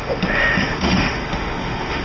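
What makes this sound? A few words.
appliance handling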